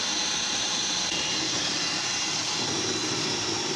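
Electric drill with a paddle mixer running steadily at full speed, churning a bucket of white distemper paint as it is mixed.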